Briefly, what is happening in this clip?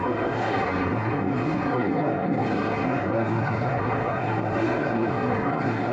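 Several church bells pealing together from the tower, a loud, continuous ringing of many overlapping tones with no pause.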